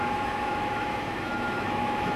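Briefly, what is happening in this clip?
Dual paddle mixer running, its two 3 hp drives turning stainless steel paddles through a load of plastic balls.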